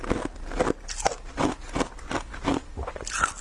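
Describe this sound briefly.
Close-miked biting and crunching of thin ice set with pomegranate seeds, a steady run of sharp cracks and crunches as it is chewed.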